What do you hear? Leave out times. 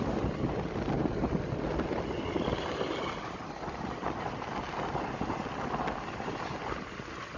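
Vehicle engine and wind rush while driving on the road.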